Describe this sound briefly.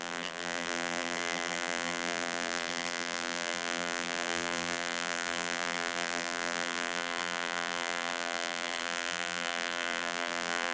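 Eurocopter EC135 air-ambulance helicopter running on the ground before takeoff: a steady turbine whine under the noise of the turning rotor.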